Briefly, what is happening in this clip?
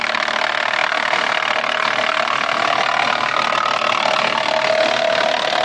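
OXXN OX-8000 8-inch PTO-driven wood chipper chewing through a long tree limb as its power-feed roller pulls the limb into the hopper: a loud, continuous grinding.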